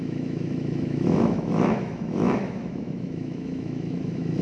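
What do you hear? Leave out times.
Benelli TNT 250 motorcycle engine running through an aftermarket racing slip-on exhaust, idling steadily, with three sets of quick throttle blips of two to four revs each.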